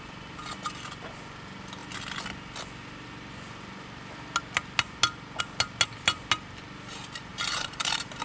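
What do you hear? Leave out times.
Trowel and stone work while bedding stones in lime mortar.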